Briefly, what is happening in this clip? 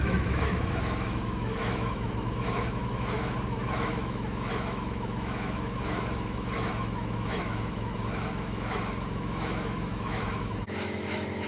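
Salsco round bale wrapper running on its Honda small gas engine: a steady, loud engine drone with a regular pulse as the bale turns and is wrapped in plastic film.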